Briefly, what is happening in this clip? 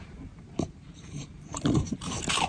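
A dog eating raw meat from a hand: irregular wet chewing, biting and lip-licking sounds.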